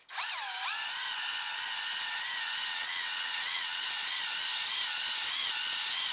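Cordless drill spinning a ball hone inside a cylinder bore of a Cummins 6BT diesel block, deglazing the cylinder wall. A short first burst of the motor, then a steady high whine whose pitch dips briefly as the hone loads up and then holds.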